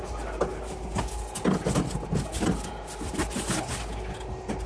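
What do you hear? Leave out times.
Scattered knocks and clicks of ABS drain pipe and fittings being handled and fitted overhead, over a steady low rumble.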